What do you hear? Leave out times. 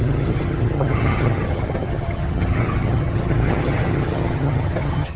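Motorcycle engine running steadily at low speed as the bike rolls along a gravel track.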